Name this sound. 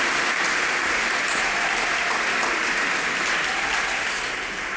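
applause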